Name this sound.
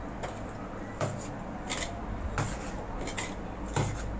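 spoon and pot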